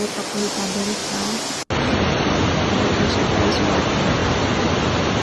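Steady rush of a waterfall pouring over rocks into a pool, with faint voices over it at first. The sound drops out for an instant a little under two seconds in, and the water noise comes back louder and fuller.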